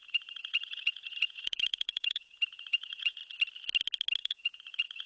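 Male southern chorus frog (Pseudacris nigrita) giving its advertisement call close by: a rapid trill of evenly spaced pulses lasting about two-thirds of a second, heard twice, about two seconds apart. Behind it runs a steady high-pitched chorus with regular ticks.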